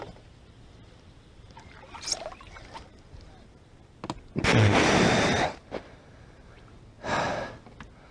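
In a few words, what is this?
breathing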